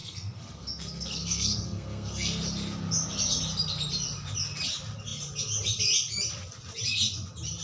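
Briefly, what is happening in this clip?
Wet laundry being rubbed, squeezed and wrung by hand in a plastic tub of water, with birds chirping throughout.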